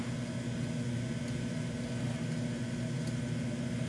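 Steady roar of a glassworking gas burner's flame, with a steady low hum under it, as the bend of a cold cathode glass tube is held in the fire to anneal.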